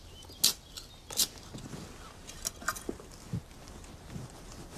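Hands firming loose, crumbly soil around a newly planted tomato: faint crunching and pressing of soil, with two sharp clicks in the first second and a half, then a few lighter ticks and soft thuds.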